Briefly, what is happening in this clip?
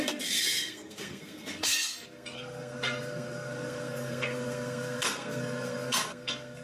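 Heavy steel plates clanking and knocking as they are handled and stacked at a press, with irregular sharp metal strikes over a steady machine hum.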